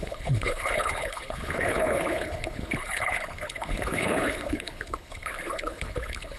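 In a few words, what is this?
water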